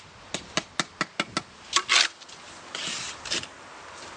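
Steel brick trowel tapping bricks down into the mortar bed: a quick run of sharp taps, then scraping of trowel on brick and mortar about two seconds in, and again around three seconds in.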